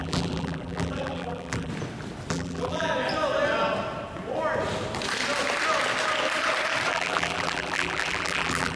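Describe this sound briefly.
A basketball being dribbled and bouncing on a gym's hardwood floor during a youth game, short sharp knocks scattered throughout, under the shouting voices of players and spectators.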